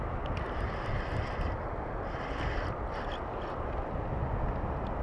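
Steady rushing wind noise on the action-camera microphone over open water, with a few faint scattered ticks.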